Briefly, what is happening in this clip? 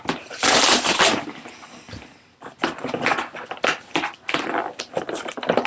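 Cardboard box being opened by hand: irregular rustling, scraping and crinkling of the cardboard and packaging.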